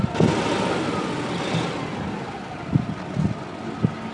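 An engine running steadily under a burst of hissing noise that starts about half a second in and dies away over about a second and a half.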